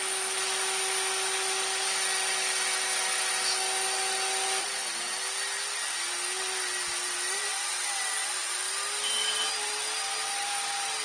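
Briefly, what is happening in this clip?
Small metal lathe running under power with a steady motor whine.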